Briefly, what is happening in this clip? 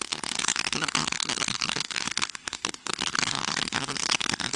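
Consumer firework fountain ("It's Good To See You") burning with a steady hissing crackle.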